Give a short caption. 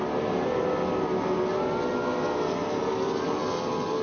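Racing outboard motors of tunnel boats. A low steady hum comes first.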